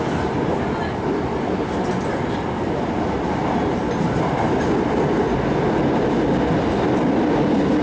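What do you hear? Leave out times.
Steady running noise of an Osaka Municipal Subway Sakaisuji Line 66 series train, heard from inside the car as it travels through the tunnel.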